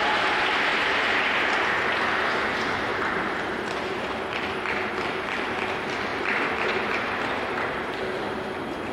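Audience applause in an ice rink, dying away gradually after a skating performance, with a few sharp single clicks in the second half.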